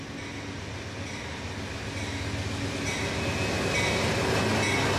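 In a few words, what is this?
passenger train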